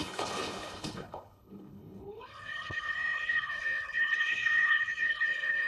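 Water sloshing in a plastic basin for about a second and a half, then a cat gives one long yowl that rises in pitch and holds steady for about four seconds.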